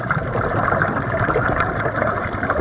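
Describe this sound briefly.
Scuba regulator exhaust bubbles rushing out in long bursts, broken by short pauses for the diver's inhalations, heard underwater through the camera housing.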